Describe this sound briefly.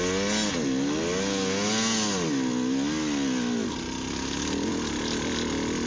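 Off-road motorcycle engine revving up and down as the bike is ridden over a hare-scramble course.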